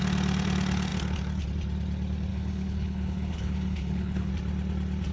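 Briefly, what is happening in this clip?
1942 Allis-Chalmers Model C tractor's four-cylinder engine running steadily while towing a dead tree on a chain.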